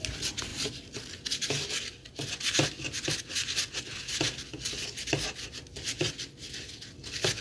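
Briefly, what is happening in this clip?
Hands rolling a strip of corrugated cardboard tightly.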